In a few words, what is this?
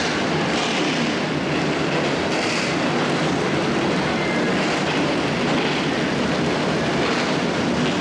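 race cars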